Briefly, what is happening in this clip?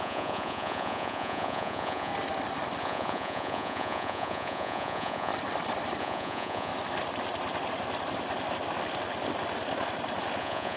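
Water gushing steadily from a solar-powered tube well's discharge pipe and splashing into a pool below.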